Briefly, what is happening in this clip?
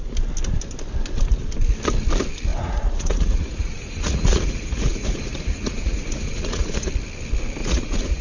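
Giant mountain bike riding over rooty dirt singletrack: tyres rumbling and the bike rattling and knocking irregularly over roots and bumps, with a heavy low rumble throughout.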